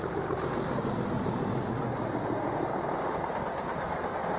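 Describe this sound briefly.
Class 37 diesel locomotive's English Electric V12 engine running as it approaches and passes, growing louder.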